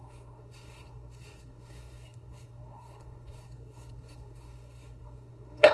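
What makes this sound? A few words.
safety razor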